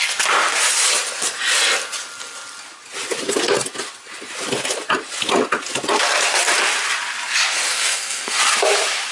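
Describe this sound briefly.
Old upholstery being stripped by hand from an armchair backrest panel.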